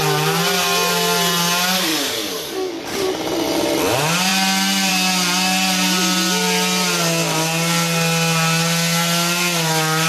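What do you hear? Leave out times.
Two-stroke chainsaw running at high revs while cutting into a tree's wood, its pitch wavering as the chain bites. It runs in three long stretches with short gaps between them.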